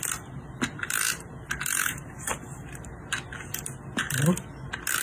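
Tape runner being drawn across the back of a cardstock piece to lay adhesive: several short rasping strokes with small clicks between them.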